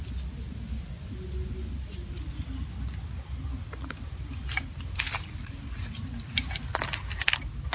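Small kitchen knife cutting a lime: a run of sharp clicks and scrapes from about three and a half seconds in, loudest near the end, over a steady low rumble.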